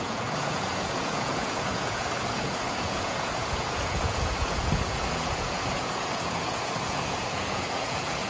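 Small cascade of water rushing steadily over rocks into a river, with a few brief low thumps about halfway through.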